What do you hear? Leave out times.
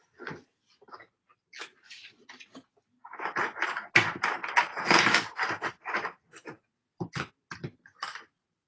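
LEGO bricks clattering and clicking as hands handle and rummage through the small plastic pieces on a table, in irregular bursts of rattling and rustling.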